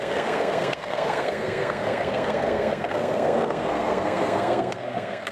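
Skateboard wheels rolling over rough concrete with a steady grinding rumble, and a few sharp wooden clacks from the board near the end.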